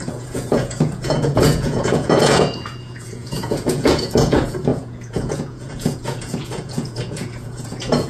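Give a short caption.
Metal bakers-rack frame bars and long bolts clinking and tapping as they are handled and bolted together, a scattered run of small metal clicks.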